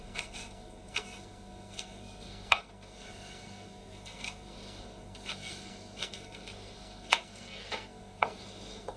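Knife cutting dried apricots on a wooden board: irregular sharp taps about once a second, a few of them louder, over a steady low hum.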